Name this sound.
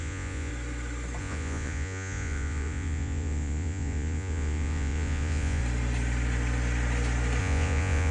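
tractor engine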